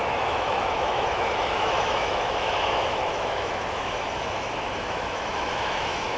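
Airbus A321 jet engines running at low power as the airliner taxis, a steady distant rushing roar.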